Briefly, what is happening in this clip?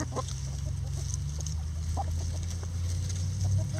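Backyard chickens clucking in short, scattered calls.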